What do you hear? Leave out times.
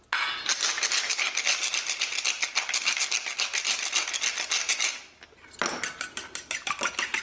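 Wooden pepper mill grinding pepper over a stainless steel bowl.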